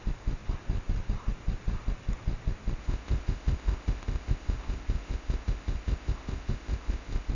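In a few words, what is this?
raccoon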